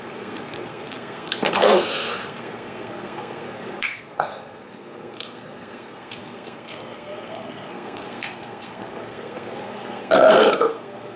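A person eating a seafood boil, with scattered sharp clicks and smacks of chewing and handling the food, then a loud burp about ten seconds in.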